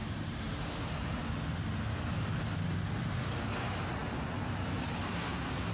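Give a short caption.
Self-serve car wash pressure wand spraying spot-free rinse water onto a car's wheels and side panels: a steady hiss of spray, with a low hum underneath.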